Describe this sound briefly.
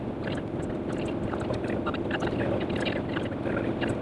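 Road and engine noise inside a moving car, picked up by a phone in a dashboard cradle and sped up fourfold, so it runs as a raised, steady hum.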